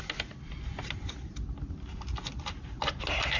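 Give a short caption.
Scattered small clicks, taps and scrapes of pliers and metal spring clamps as a rubber PCV hose is worked loose in an engine bay, over a steady low background rumble.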